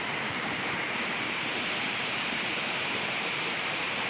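Steady rush of stream water running over rocks, an even continuous hiss.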